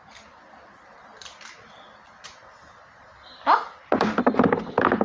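Thin, freshly drawn 3D-pen plastic being picked off and flexed in the hands: a few faint ticks, then near the end a short rasp and a quick run of sharp crackles.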